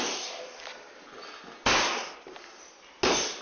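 Boxing gloves striking focus mitts: three loud, sharp smacks about a second and a half apart, each trailing off in the room's echo.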